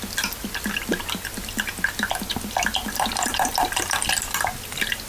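Dark soy sauce pouring from a glass bottle into a saucepan of liquid sauce ingredients: faint, irregular dripping and small splashes, coming thickest from about two and a half to four and a half seconds in.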